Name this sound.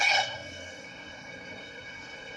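vehicle horn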